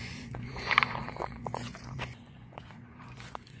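Footsteps on gritty asphalt and gravel: a handful of short crunching steps, mostly in the first couple of seconds, over a faint steady low hum.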